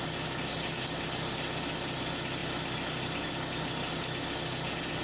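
Sherp ATV's diesel engine idling steadily just after a cold start, warming up, heard as an even low drone from inside the cab. A couple of faint ticks come over it.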